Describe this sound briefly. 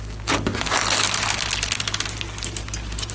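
Hands squeezing, kneading and stretching glossy slime.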